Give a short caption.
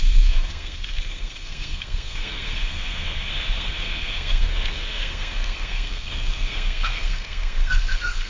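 Wind buffeting a helmet-mounted action camera's microphone over the rolling noise of a BMX bike on a tarmac road.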